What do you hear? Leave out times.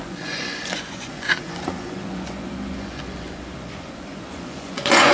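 Two metal screw-pin bow shackles and a snap-hook carabiner clinking against each other and clattering on a wooden tabletop as they are handled.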